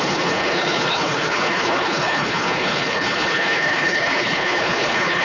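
Jet engines of a taxiing airliner: a steady, loud rushing noise with a thin high whine running through it.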